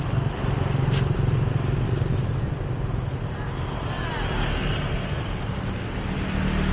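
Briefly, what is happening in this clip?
Street traffic: passing cars and motorbikes make a steady low rumble, with faint voices in the background.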